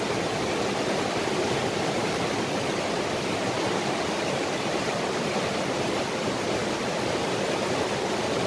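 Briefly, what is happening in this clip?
Cyclone floodwater rushing and foaming down a flight of stone steps: a steady, unbroken rush of water.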